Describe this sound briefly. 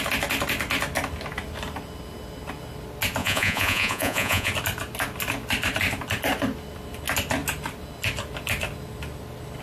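Razer BlackWidow Ultimate mechanical keyboard being typed on.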